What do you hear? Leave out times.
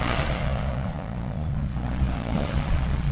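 Seaside ambience: wind on the microphone and small waves washing onto a sandy beach, with a steady low hum underneath.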